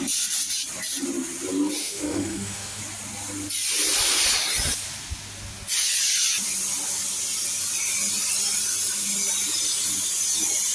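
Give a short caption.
Pressure washer in use.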